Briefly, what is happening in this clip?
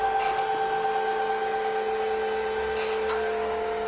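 Office printer-scanner stepper motor whining in several steady tones.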